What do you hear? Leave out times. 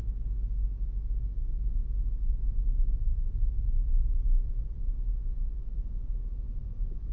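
Steady low rumble of a car's engine and tyres on the road, heard from inside the cabin while driving at low town speed.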